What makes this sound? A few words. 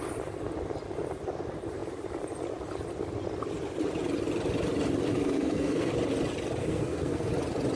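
engine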